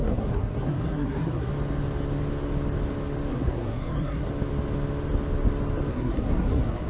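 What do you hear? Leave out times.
Outboard motor pushing a small aluminium boat along at steady speed, a constant droning hum.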